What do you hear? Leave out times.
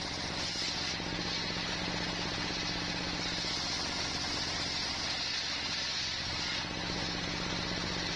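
Single-cylinder diesel engine running steadily, driving a large circular saw blade that rips a wadang timber plank lengthwise. Continuous dense machine and cutting noise, with a few brief slight dips.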